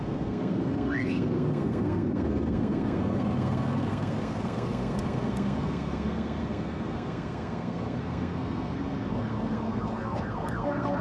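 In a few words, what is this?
traffic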